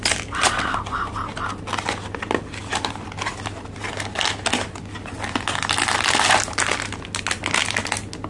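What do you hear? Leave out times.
Small cardboard blind box being opened and its crinkly plastic-wrapped contents handled: scattered clicks and rustles.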